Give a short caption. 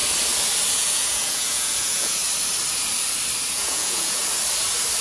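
Cryofos cryotherapy gun blowing a steady, hissing jet of cold carbon dioxide onto the skin to chill it to a thermal shock.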